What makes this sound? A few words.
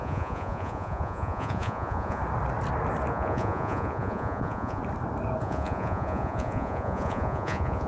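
outdoor ambience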